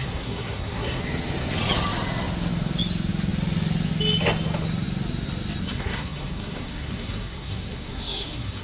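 Street traffic rumbling, with a motor vehicle's engine swelling as it passes between about one and a half and five and a half seconds in, and a few short high chirps over it.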